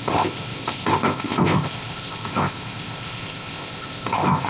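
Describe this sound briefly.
Dishes and utensils clattering as they are washed up at a sink.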